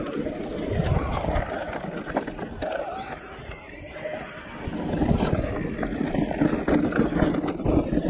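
Riding noise of a Giant Reign E+ electric mountain bike on a trail: tyres rolling over the ground and the bike rattling and knocking over bumps, with a quieter stretch about three and a half seconds in.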